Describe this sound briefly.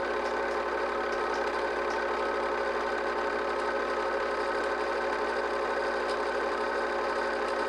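8mm film projector running steadily, its motor hum and mechanical clatter even and unchanging, recorded during the transfer of a silent home movie.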